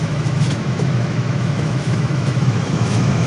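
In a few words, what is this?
car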